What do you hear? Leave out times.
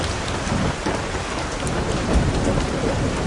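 Steady rain falling on a wet street and leaves, with several short low rumbles rising out of it.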